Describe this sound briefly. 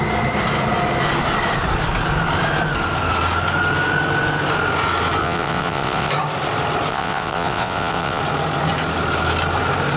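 John Deere 6140R tractor's six-cylinder diesel engine running under load while pulling a tine cultivator through dry soil.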